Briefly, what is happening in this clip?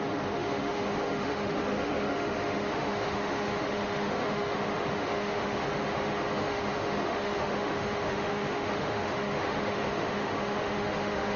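Cat 350L excavator's diesel engine and hydraulics running steadily under load, a constant hum with a steady whine, lifting the back end of a heavy bridge girder.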